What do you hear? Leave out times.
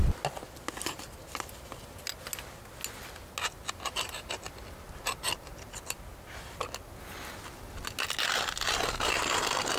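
Scattered small clicks and rattles of coffee beans being handled.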